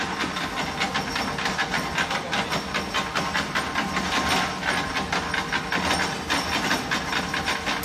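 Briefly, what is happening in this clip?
Mechanical guillotine plate shear for steel sheet running: a steady hum under a rapid, even clatter.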